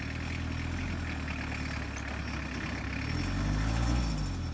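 Pickup truck engine running slowly as the truck crawls over loose rock-slide rubble. About three seconds in it revs up and then eases off again.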